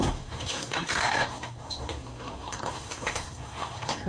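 A small plastic toy can being twisted and pried open by hand: a sharp click just after the start, a louder snap and crinkle about a second in as the lid comes off, then light clicks and rustling as the wrapped packet inside is handled.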